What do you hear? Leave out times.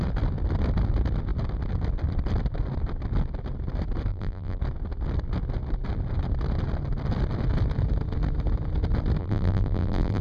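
Motorcycle riding at road speed: heavy wind rush on the microphone over the steady drone of the bike's engine.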